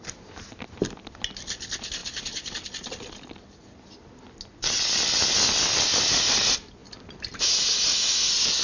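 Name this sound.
aerosol spray can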